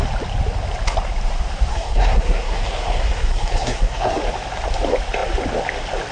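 Wind rumbling on the microphone, with water sloshing and splashing as people wade through muddy pond water.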